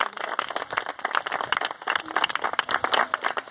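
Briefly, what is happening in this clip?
Scattered applause.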